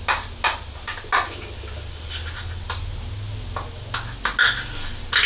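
Metal spoon scraping and tapping thick aloe vera gel out of a small measuring cup: scattered light clicks, with a sharper one near the end, over a faint low hum.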